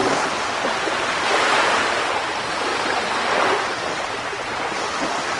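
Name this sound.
wind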